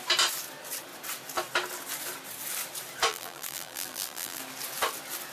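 Clear plastic wrap and bubble wrap crinkling as it is pulled off a heavy steel drive-belt pulley by hand, with a few sharp clinks along the way.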